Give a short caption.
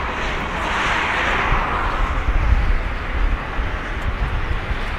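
Boeing 777F's twin GE90 turbofan engines running.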